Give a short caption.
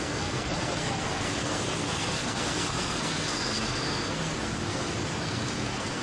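City street ambience: a steady hum of traffic.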